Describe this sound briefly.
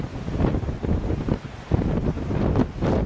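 Wind buffeting the camcorder's microphone, a rushing noise that swells and drops in irregular gusts.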